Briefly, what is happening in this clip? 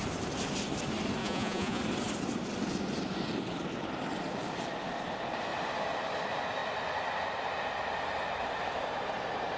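Double-headed steam train, two BR Standard 'Britannia' class Pacifics hauling carriages, passing at speed. The sound grows as the train approaches and turns into a fast clatter of wheels over the rails.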